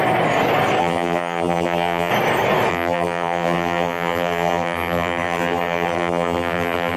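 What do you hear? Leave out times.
2-rail O scale model train running on the track, a steady rolling rumble that slowly fades.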